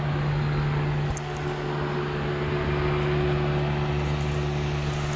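Honda Civic's electric radiator cooling fan running with a steady hum, key on and engine off. It runs whenever the ignition has power because its temperature switch has been bypassed.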